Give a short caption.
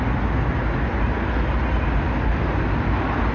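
Steady city traffic noise: a continuous low rumble of car engines and tyres, with no single vehicle standing out.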